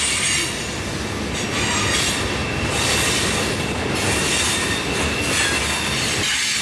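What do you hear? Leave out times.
Loaded Herzog rock hopper cars rolling past on curved track: a continuous rumble and clatter of steel wheels on rail.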